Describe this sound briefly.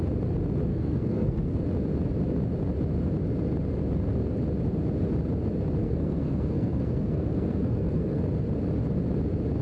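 Airbus A319 jet engines at takeoff thrust, heard from inside the passenger cabin as a loud, steady, deep noise through the takeoff and initial climb.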